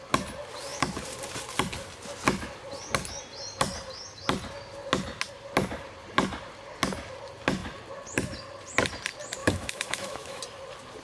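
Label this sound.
chopping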